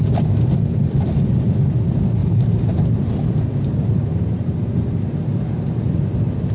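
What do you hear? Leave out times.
Car driving, heard from inside the cabin.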